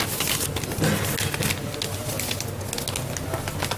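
Sheets of paper being folded and handled close to a microphone: faint rustles and small clicks, the sharpest about one and a half seconds in.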